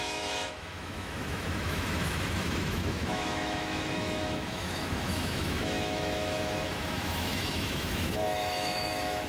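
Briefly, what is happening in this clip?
A freight train's cars of hoppers, gondolas and coil cars rolling past with a steady rumble and the clack of wheels on rail joints.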